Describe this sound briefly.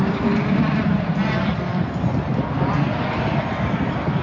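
Several racing cars' engines running together as the pack laps the circuit, a dense, steady engine sound with many overlapping pitches climbing and dropping as the cars accelerate and change gear.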